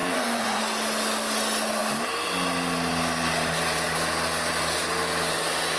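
Kärcher pressure washer running with a jet foam lance, spraying soap: a loud hiss of spray over the steady hum of the washer's motor and pump. The hum drops in pitch about two seconds in.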